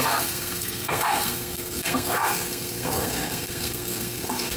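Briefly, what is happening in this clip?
Wooden spoon scraping and pushing scrambled eggs around a hot nonstick skillet, with irregular strokes and light knocks against the pan over a soft sizzle as the eggs set.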